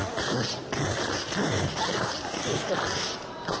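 A man's wordless voice making a run of short grunts and gulping noises while he drinks a smoothie.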